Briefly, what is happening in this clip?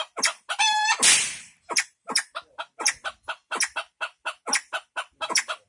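Caged fowl calling: a fast, unbroken run of short clucks.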